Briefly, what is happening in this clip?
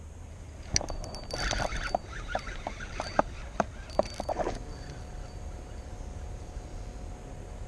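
Spinning reel being cranked in short spurts as a lure is retrieved, a light clicking rattle with a thin gear whine, separated by quieter pauses.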